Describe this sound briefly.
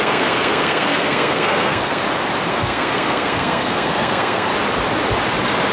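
Steady wash of sea surf on a rocky shore, its loudness and tone changing abruptly a few times.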